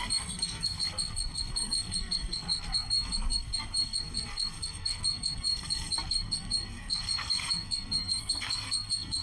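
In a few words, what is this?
bird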